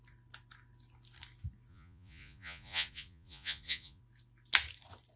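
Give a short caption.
Clear plastic shrink wrap being torn and peeled off a stack of trading cards: irregular crinkling crackles.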